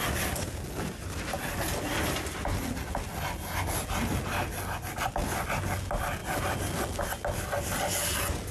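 Chalk writing on a blackboard: a steady scratching of chalk across the board, with a few short sharp taps scattered through it.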